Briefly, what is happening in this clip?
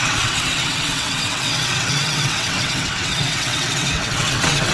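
Grillbot cleaning robot's electric motors whirring steadily as its rotating brushes scrub along a grill grate, with a scraping sound from the bristles on the bars.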